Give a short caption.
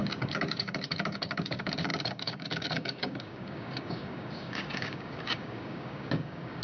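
Bottle jack being pumped by its handle to raise the vehicle.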